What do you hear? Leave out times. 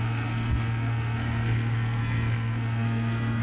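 Heavy diesel engines of a Cat tracked excavator and a large mining dump truck running with a steady low drone.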